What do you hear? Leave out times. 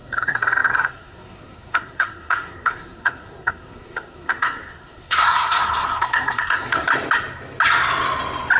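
Wild turkey gobbling repeatedly, close by.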